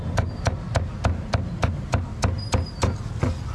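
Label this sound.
cleaver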